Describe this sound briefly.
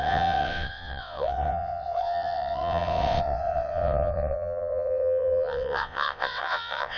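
A rider on a SlingShot catapult ride screaming in two long held cries.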